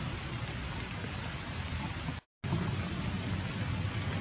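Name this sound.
rain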